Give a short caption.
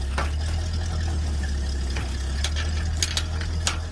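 An engine idling steadily, a deep low hum, with scattered metal clicks and knocks from the steel pipe being handled at the well head.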